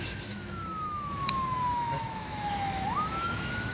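A siren wailing: one long tone that slowly falls in pitch, then swings quickly back up about three seconds in and holds.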